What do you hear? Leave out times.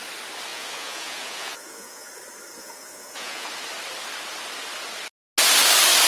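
Waterfall in full flow after rain, pouring through a rock arch into a cave pool: a loud, steady rush of falling water.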